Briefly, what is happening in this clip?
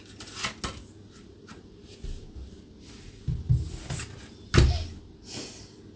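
Tarot cards being handled on a table.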